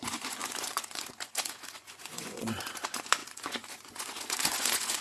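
Black plastic postal mailer bag crinkling and crackling as it is handled and torn open, in a run of short, irregular crackles.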